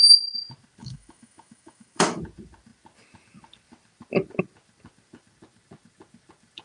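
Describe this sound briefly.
African grey parrot vocalizing.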